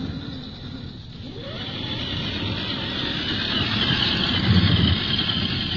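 Electric motor and gear drive of an Axial SCX10 II Jeep Cherokee RC crawler whining, rising in pitch about one and a half seconds in as it powers up, then holding a steady high whine as its tyres churn through deep snow.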